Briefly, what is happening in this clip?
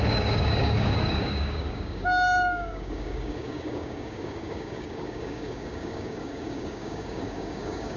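A diesel locomotive running light, its engine rumbling with a thin high whine.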